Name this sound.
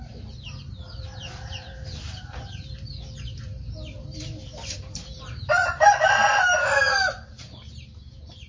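rooster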